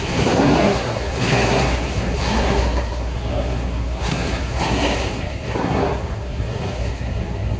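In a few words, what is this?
waves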